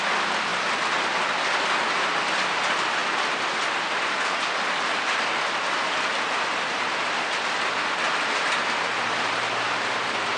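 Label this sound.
rain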